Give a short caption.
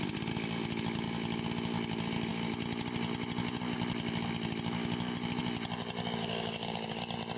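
Chainsaw cutting into the trunk of a huge tree during felling, the engine held at high speed under load.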